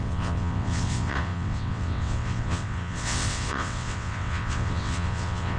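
A long-handled shovel chopping into soil and roots to cut a bed edge, with two sharp strikes about a second and a half and nearly four seconds in, and small crunches and scrapes between them. A steady low rumble runs underneath.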